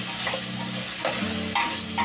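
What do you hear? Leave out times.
A steel ladle stirring and scraping capsicum and spring onion frying in oil in a stainless steel pot. A steady sizzle runs under frequent sharp clinks and scrapes of the ladle against the pot.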